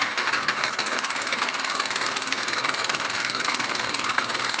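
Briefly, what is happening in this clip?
Craftsman snowblower's small single-cylinder engine cold-starting after sitting over a year on old gas at about 10°F.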